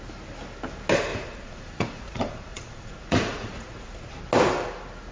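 Plastic lower dashboard trim panel being pried off, its quick-release clips snapping loose: three loud sharp snaps with a few lighter clicks between them.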